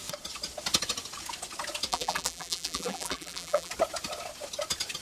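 Wire whisk beating eggs and milk in a plastic bowl: rapid, rhythmic clicking and scraping of the wires against the bowl.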